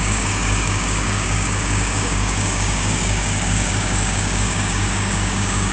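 Steady low hum of a running motor with a fast, even throb, over a wide faint hiss.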